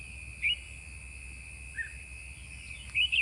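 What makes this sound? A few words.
insects and birds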